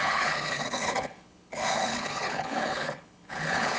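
Steel roughing gouge honed on a diamond sharpening stone: a faint gritty scraping in about three long side-to-side strokes, each over a second, with short pauses between.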